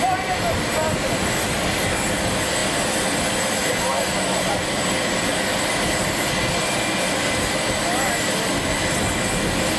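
Jet aircraft engines running, a loud steady rushing noise that holds at one level throughout.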